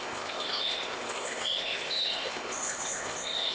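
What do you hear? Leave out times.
A stream running steadily.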